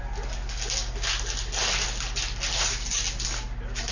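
Foil trading-card pack crinkling and tearing as it is ripped open, with cards rustling and sliding out: a run of short crisp rustles between about one and four seconds in.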